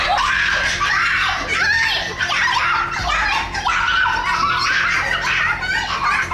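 A group of people laughing together, several voices overlapping with excited cries.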